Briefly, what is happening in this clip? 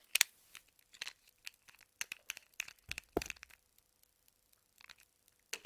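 Toy packaging being unwrapped by hand close to the microphone. Scattered clicks and rustles come first.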